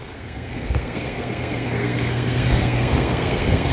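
Steady low hum under a noisy haze that slowly grows louder: the room sound of an empty store, picked up by a phone camera carried through it.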